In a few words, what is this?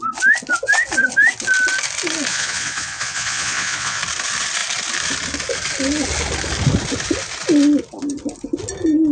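pigeon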